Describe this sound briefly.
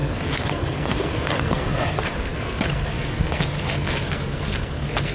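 Footsteps of a hiker climbing a dirt and rock mountain trail: irregular scuffs and clicks of shoes on sand and stone.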